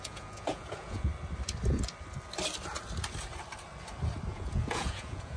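Handling noise: a melted sheet of material and the burnt debris around a cable being moved by hand, giving several sharp clicks and crackles over low irregular rumbling. A faint steady machine hum runs underneath.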